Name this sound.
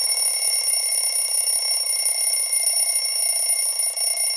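alarm bell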